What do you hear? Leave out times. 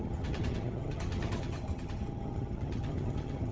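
Gillig Advantage LF low-floor transit bus under way, heard from the driver's seat: a steady low engine and road rumble, with the engine and transmission pitch sliding up and down as the bus changes speed.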